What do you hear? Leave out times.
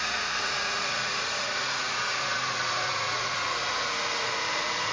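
BMW 335i's twin-turbo inline-six running on a chassis dyno.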